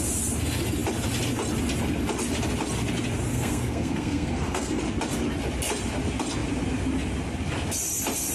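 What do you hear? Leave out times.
Sri Lanka Railways Class M5C Hitachi diesel-electric locomotive, repowered with a Caterpillar 3516 V12, passing at low speed with a steady low engine drone. Its passenger coaches follow.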